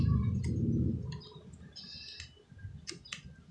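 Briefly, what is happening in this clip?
Light metallic clicks and taps of pliers jaws working a small copper piece.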